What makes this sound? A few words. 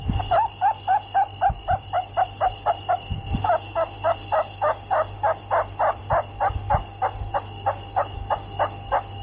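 rat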